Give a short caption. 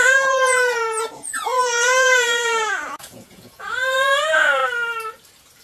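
A baby crying: a series of about five long wailing cries with short breaths between them.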